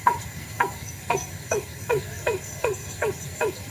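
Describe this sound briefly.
Watercock (cúm núm) calls.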